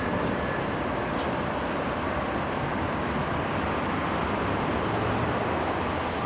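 Sheffield Supertram Siemens-Duewag articulated tram running on street track, heard as a steady noise mixed with city traffic. A faint steady high tone comes in near the end.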